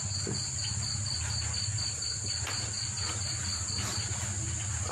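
Crickets chirping: a fast, even run of high chirps, about five a second, that stops about four seconds in, over a steady high-pitched hum.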